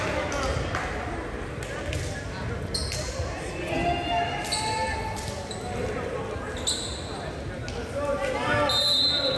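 Indoor gym sounds between volleyball points: players' voices calling and talking, a ball bouncing on the hardwood court, and several short high sneaker squeaks, echoing in the large hall.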